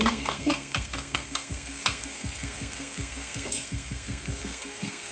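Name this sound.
frying pan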